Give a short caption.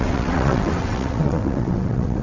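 Thunder and steady rain on a film soundtrack.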